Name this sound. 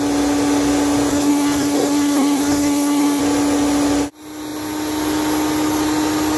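drill press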